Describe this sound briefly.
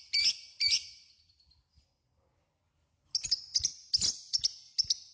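Lovebird giving its long 'ngekek' chatter.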